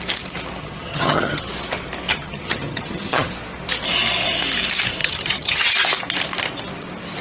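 Foil trading-card pack wrappers crinkling and tearing as gloved hands rip packs open and handle the cards, with scattered sharp crackles and clicks.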